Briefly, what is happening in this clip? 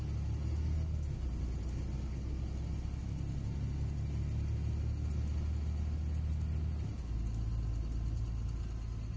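Cabin noise of a LiAZ-5292.22 city bus under way.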